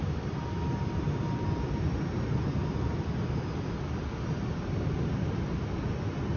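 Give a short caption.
Steady rush of airflow and engine noise on the flight deck of an Airbus A320 descending on approach, an even low roar without breaks.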